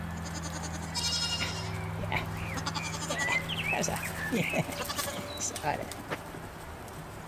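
Young goats bleating: several short calls, some high and some sliding down in pitch, from about a second in, over a steady low hum.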